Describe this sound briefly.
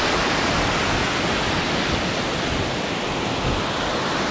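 Small lake waves breaking and washing up on a sandy beach, with wind gusting on the microphone.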